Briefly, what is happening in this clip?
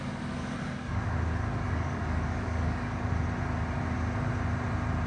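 Inboard engine of a small wooden fishing boat running steadily under way, a low, even drone.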